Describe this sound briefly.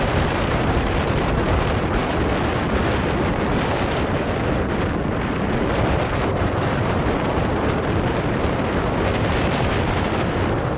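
Strong wind buffeting the microphone: a loud, steady rumbling rush with no let-up.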